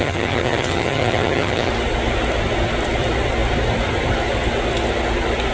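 Heavy rain pouring steadily, mixed with the deep rumble of a JR 205 electric commuter train pulling away from the station; it cuts off suddenly near the end.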